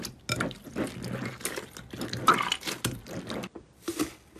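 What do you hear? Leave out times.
Foam-bead slime (floam) pressed and kneaded by hand in a plastic tub, the beads crackling and popping.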